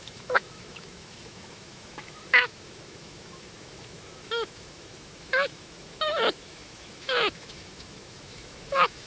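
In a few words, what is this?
monkey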